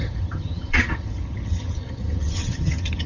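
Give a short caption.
Scattered clicks, taps and light knocks of small metal and plastic camping-stove parts being handled and fitted together, including a screwdriver driving a screw into a plastic vent grille. Short bird chirps sound now and then in the background.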